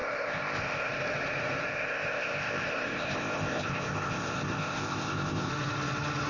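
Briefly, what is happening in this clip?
Snowmobile engine running steadily while the sled cruises along at an even speed.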